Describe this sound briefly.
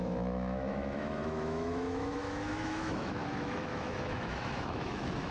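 Yamaha race bike's engine heard onboard with heavy wind rush.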